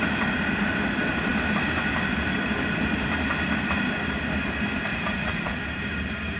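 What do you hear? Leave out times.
Empty coal train passing on the grade.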